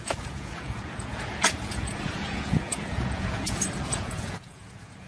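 A dog's metal collar tags and leash clip clicking and jingling as it climbs out of a car, over a steady low rumble.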